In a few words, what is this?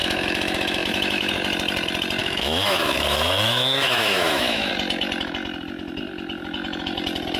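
chainsaw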